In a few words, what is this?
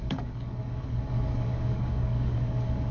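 keyboard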